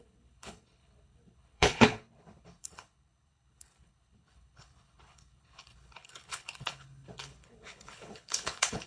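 Takara Tomy Random Layer booster packaging being opened by hand: a loud tear about one and a half seconds in, a few small clicks, then a run of crinkling over the last few seconds.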